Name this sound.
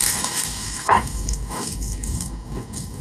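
mixing bowl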